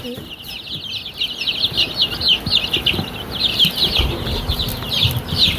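A brood of young chicks peeping: many short, high, downward-sliding cheeps, several a second and overlapping.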